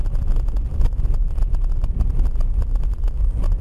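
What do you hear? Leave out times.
Steady low rumble of a moving car heard from inside the cabin through a dashcam: tyre, engine and wind noise while driving at steady speed.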